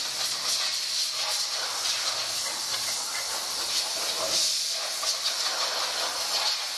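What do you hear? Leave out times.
Compressed-air blow gun on a coiled air hose hissing steadily as it blows dust out of a disassembled robot vacuum cleaner.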